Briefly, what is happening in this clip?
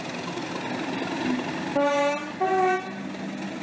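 BR Class 37 diesel-electric locomotive, its English Electric V12 engine growing louder as it approaches and passes.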